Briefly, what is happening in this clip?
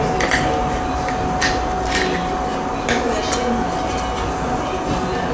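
White plastic parts of a model airliner's display stand clicking and tapping as they are handled and fitted together.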